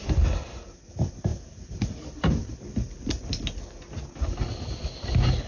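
Plastic filament spool being pressed and turned on a coil of filament, giving scattered light clicks and knocks, with the loudest knock about four and a half seconds in.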